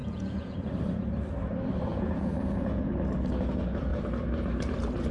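Steady rumble of nearby road traffic that builds slowly, like a vehicle drawing closer, with a small splash near the end as a released redbreast sunfish drops into the creek.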